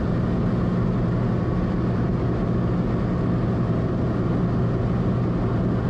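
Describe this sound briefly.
Light aircraft's engine and propeller droning steadily, heard inside the cabin in flight.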